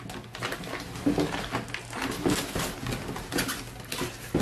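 Cardboard box, foam packing and a plastic bag rustling, with irregular knocks and clicks, as an intake manifold is handled and lifted out of its box by hand; the loudest knock comes about halfway through.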